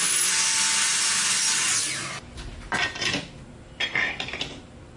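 A power tool taking a small bit off a metal trim piece: its high motor whine rises as it spins up, holds steady through about two seconds of cutting, then stops. A couple of light knocks follow as the trim piece is set against the camper edge for a test fit.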